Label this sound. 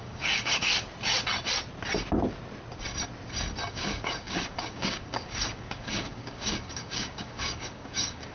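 hoof rasp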